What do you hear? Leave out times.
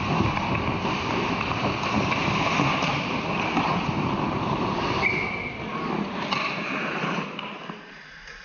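Ice hockey scramble right at the net: skate blades scraping the ice and sticks clacking, with sharp knocks.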